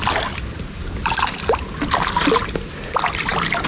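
A hooked crappie splashing and thrashing at the water's surface as it is reeled in toward the boat: a run of short, irregular splashes.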